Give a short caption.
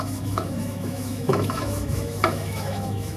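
A plate being scrubbed by hand: soft rubbing with light clicks and taps of crockery scattered at irregular intervals.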